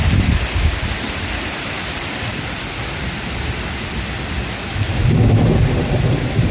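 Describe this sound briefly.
Steady rain hissing down during a thunderstorm, with thunder rumbling.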